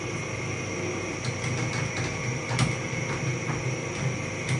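Scattered clicks and taps of a screwdriver and plastic casing parts as a split air conditioner's indoor unit is taken apart, the sharpest at the start and about two and a half and four and a half seconds in, over a steady background hum.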